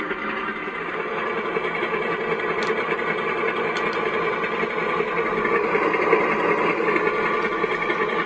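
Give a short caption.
Sound decoder in an O gauge model of a Class 52 Western diesel locomotive playing its recorded diesel engine sound through the model's small onboard speakers, running steadily.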